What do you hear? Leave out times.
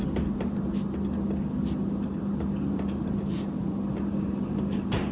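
Pen writing on a sheet of paper: faint, irregular scratchy strokes as the words are written out, over a steady low hum.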